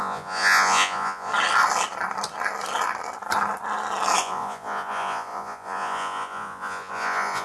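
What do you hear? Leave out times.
African grey parrot growling.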